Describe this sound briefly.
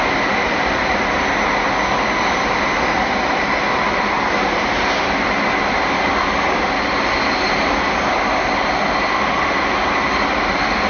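London Underground Jubilee Line 1996-stock train running through a tunnel, heard inside the carriage: a loud, steady rumble of wheels on rails.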